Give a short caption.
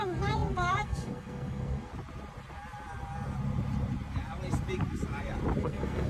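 Auto-rickshaw engine running steadily under way, heard from inside the cab with road and ride noise.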